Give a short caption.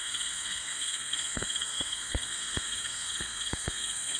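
Night chorus of insects such as crickets: a steady, rapidly pulsing high trill layered over several other steady high-pitched calls. A few sharp clicks fall scattered through it.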